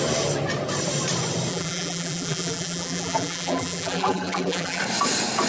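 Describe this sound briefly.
Oxy-fuel cutting torch hissing steadily as it burns through the steel of a truck chassis frame.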